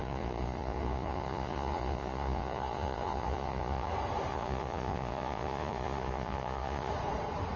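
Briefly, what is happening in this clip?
JR East E217 series electric train pulling away: the motor and inverter whine climbs in pitch as it gathers speed, over a rumble of wheels on rails that grows louder as the cars run past.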